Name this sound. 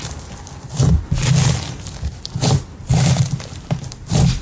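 slime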